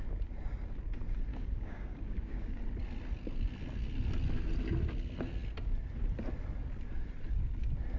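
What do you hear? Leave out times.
Mountain bike riding down a dirt singletrack: a steady low rumble of wind buffeting the chest-mounted camera's microphone and tyres rolling over dirt, with frequent clicks and rattles from the bike as it goes over bumps.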